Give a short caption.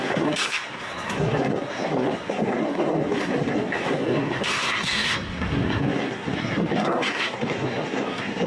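Case Puma tractor's diesel engine working steadily under load while pulling a reversible plough through soil.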